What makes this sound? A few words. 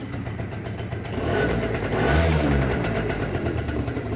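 scooter engine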